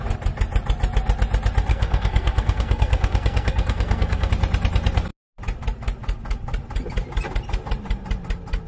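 Tractor engine running at idle with a fast, even chug, about nine beats a second. It cuts out for a moment about five seconds in and picks up again a little quieter.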